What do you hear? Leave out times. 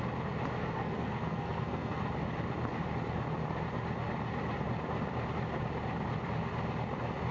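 Ilyushin Il-14's Shvetsov ASh-82T radial piston engine running steadily at idle, with the propeller turning.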